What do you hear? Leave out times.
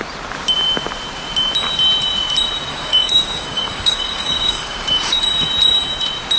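Small metal bear bell jingling.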